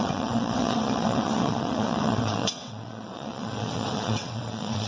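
Steady fan-like hum and noise of a commercial grill kitchen. The level drops suddenly about halfway through and stays lower.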